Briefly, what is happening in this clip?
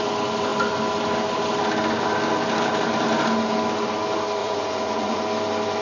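Drill press running steadily with a constant motor hum and whine while drilling a hole.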